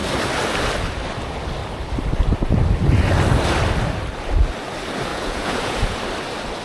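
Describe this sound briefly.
Sea waves breaking and washing up the shore.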